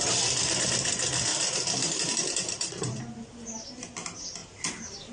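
Ansar sewing machine running and stitching a seam in lightweight fabric for about three seconds, then stopping; a few light clicks from handling the machine and fabric follow.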